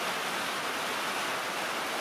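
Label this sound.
rain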